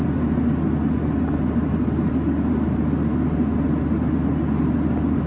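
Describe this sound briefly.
Steady low roar inside a Boeing 737-900ER cabin in cruise, heard from a seat over the wing: the CFM56 engines and the airflow over the fuselage.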